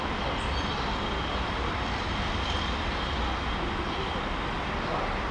Covered outdoor space, Dnipro, Ukraine - Covered outdoor space [Dnipro]